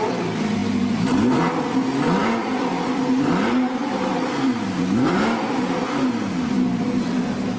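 2012 Porsche 911 Carrera S (991) 3.8-litre flat-six, stationary, revved in about four quick blips, its pitch rising and falling with each, then settling to a steady idle in the second half.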